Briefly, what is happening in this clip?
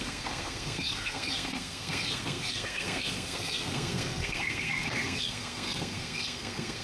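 A calf and a young water buffalo feeding from a trough of dry fodder: faint, irregular crackling and rustling of straw as they root through it and munch.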